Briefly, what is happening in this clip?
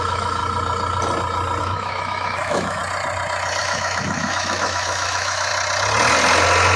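JCB 3DX backhoe loader's diesel engine running steadily, louder in some stretches and quieter in others.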